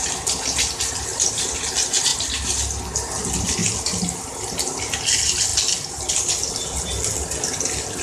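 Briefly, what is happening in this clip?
Hot oil sizzling and crackling in a kadai as a tempering of garlic, dried red chillies, curry leaves and mustard seeds fries, with a wooden spatula stirring now and then. A low steady hum runs underneath.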